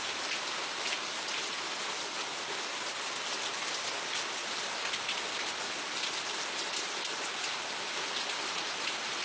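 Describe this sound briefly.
Steady thunderstorm rain falling, with many sharp individual drop hits ticking through the even hiss.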